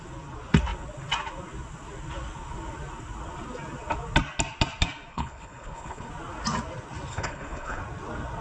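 Metal hand tools and parts clinking and knocking as they are handled, with a quick run of about five sharp clicks around the middle, over a steady low background noise.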